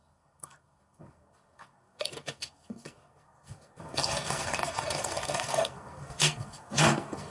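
Liquid poured into a plastic measuring jug for about two seconds, followed by two sharp knocks, the second the louder.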